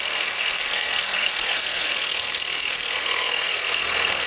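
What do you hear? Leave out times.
Reciprocating saw with a Diablo carbide-tooth blade cutting a hardened steel file: a steady, high-pitched grinding rasp of the blade stroking through the steel.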